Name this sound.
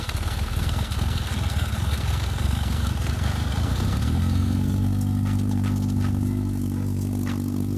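motorcycle engine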